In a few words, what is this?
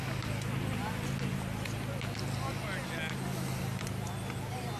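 crowd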